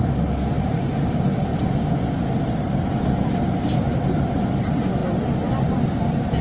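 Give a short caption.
Steady low rumble of a motor vehicle engine running, with street traffic noise and a few small knocks.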